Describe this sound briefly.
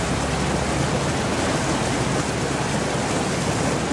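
Steady rush and churn of water in a moving boat's wake, with a faint low steady hum underneath.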